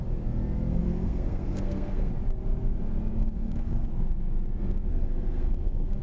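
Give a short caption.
2019 Dodge Charger GT's 3.6-litre V6 pulling under acceleration in manual mode, heard from inside the cabin over a steady low road rumble.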